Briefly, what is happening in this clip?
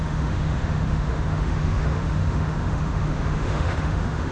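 Steady rush of flowing river water and wind on the microphone.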